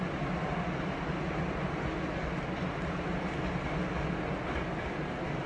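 Hankyu 8000 series electric train running slowly, heard from inside the front car: a steady running rumble with a low hum underneath.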